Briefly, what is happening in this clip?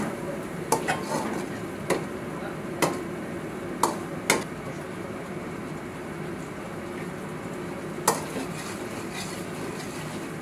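Metal ladle stirring chicken drumsticks in a thick gravy in a large wok.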